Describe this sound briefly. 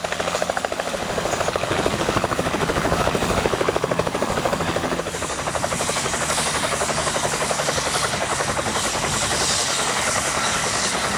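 Close-up helicopter with its rotor blades beating in a fast, even rhythm.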